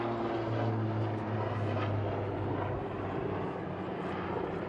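Super Puma transport helicopter flying a display pass overhead: its rotor and twin turboshaft engines make a steady low drone.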